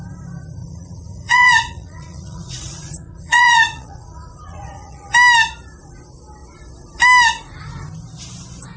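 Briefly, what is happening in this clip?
Mouse-deer (kancil) hunting lure call.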